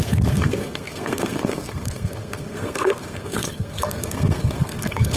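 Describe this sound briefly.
Water trickling and splashing as a fishing net's line and float are pulled up by hand from the water.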